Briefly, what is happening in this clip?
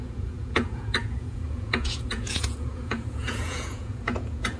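Antique eight-day cuckoo clock's movement ticking steadily and faintly, an even run of light clicks from the escapement.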